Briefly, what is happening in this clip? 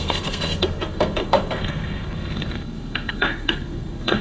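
Kitchen clatter of cups and a spoon being handled to make a milky coffee: a string of sharp clinks and knocks, some ringing briefly.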